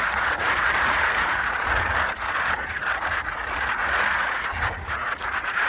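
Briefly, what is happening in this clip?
Steady rain falling.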